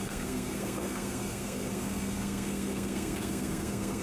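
Dishwasher running in the background, a steady low hum.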